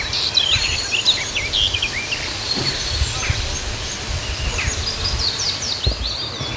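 Birds singing among trees, a busy mix of short chirps and whistles, over a faint steady low rumble.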